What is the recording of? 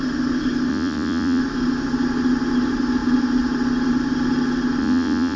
CPU Motor
This is the recording of my CPU running through Korg 300 Contact microphone.
recording, korgcm300, contactmic